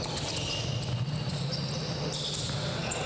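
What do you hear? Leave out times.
A basketball being dribbled on a hardwood gym court during live play, over a steady low hum.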